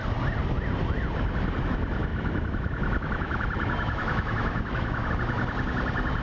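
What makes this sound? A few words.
police siren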